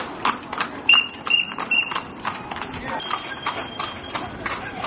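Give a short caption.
Horse hooves clip-clopping on a stone-paved street as a horse-drawn carriage moves along.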